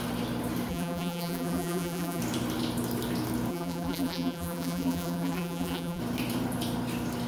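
Rice being rinsed by hand in a pot with tap water: water running and splashing, with irregular drips and sloshes.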